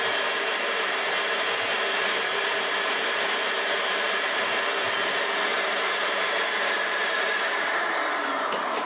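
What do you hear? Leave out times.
Vacuum cleaner running loudly and steadily, sucking leftover glass fragments from a burst bulb out of the crevices inside a lighting fixture.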